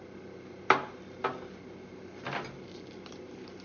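A sharp knock about a second in, then two softer clinks, as a hot sauce bottle and tableware are set down and handled on a glass tabletop.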